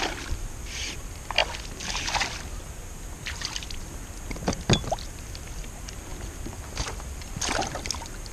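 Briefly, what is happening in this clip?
Small splashes and drips of water at the side of an inflatable pontoon boat as a small fish is played in, lifted out and released, with scattered short knocks and sloshes.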